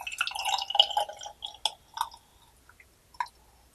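Tea pouring through a mesh strainer into a glass pitcher: a short trickling stream with a ringing splash. It thins to separate drips after about two seconds, with one last drip near the end.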